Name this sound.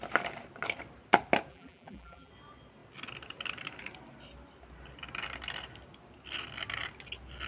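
knife scraping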